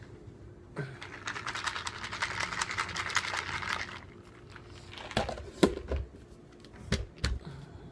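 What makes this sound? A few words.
blender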